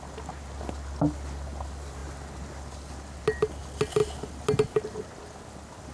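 A glass teapot and its wooden lid being handled: one sharp knock about a second in, then a quick run of short glassy clinks about halfway through.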